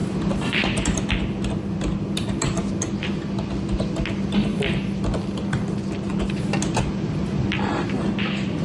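Typing on a computer keyboard: irregular clusters of key clicks over a faint steady hum.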